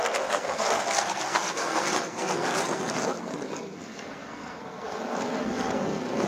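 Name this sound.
jet engine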